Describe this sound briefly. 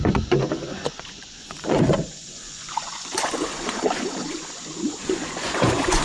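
Canoe being paddled: the paddle splashing in the water in irregular strokes, with scattered sharp knocks.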